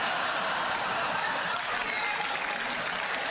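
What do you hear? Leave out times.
Studio audience applauding, starting suddenly and holding steady.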